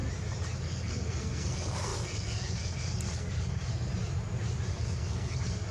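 Steady outdoor background noise: a constant low rumble under an even high hiss, with a brief swell about two seconds in and a few faint ticks.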